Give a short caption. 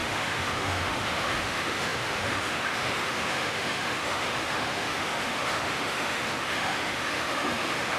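Steady bubbling and splashing of aerated water in fish tanks, an even rushing noise with no let-up.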